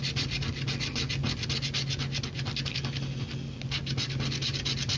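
Scratch-off lottery ticket being scratched: rapid back-and-forth scraping strokes over the latex coating, about ten a second, with a brief pause a little past the middle.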